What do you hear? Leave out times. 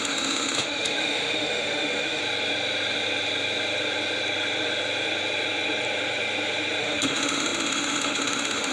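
Juki 372 industrial button-sewing machine running: its motor hums steadily throughout.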